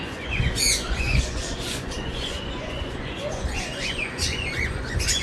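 Cockatiels in the breeding cages chirping: many short overlapping calls and a few rising whistles, with some soft low knocks underneath.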